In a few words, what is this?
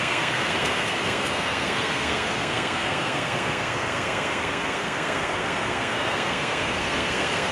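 stream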